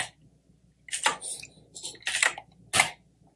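Typing on a computer keyboard: a few short, separate bursts of keystrokes as a terminal command is entered.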